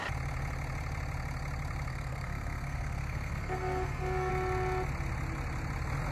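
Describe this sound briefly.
Steady simulated diesel engine sound from RC toy construction vehicles.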